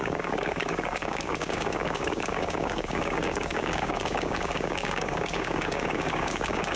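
Mung beans popping in a hot wok, a dense, continuous crackle of many small pops.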